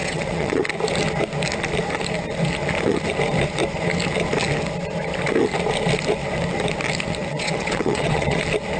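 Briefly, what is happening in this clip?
Dishwasher running a rinse cycle, heard from inside the tub: the wash pump hums steadily under the hiss and splash of water spraying against the racks and walls.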